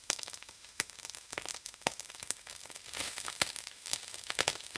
Sound effects > Objects / House appliances
Sizzling fish 02
Kitchen cooking sound recorded in stereo. Salmon on hot pan.
Cooking, Food, Household, Kitchen